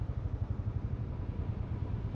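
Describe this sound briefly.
Motorcycle engine running steadily under way, a low, evenly pulsing beat, with a constant rush of road and wind noise over it.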